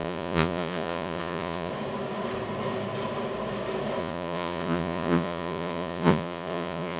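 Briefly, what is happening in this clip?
A steady mechanical drone with several fixed tones. Over it come a handful of sharp clicks and knocks from a screwdriver and hands working on a car door's interior trim panel.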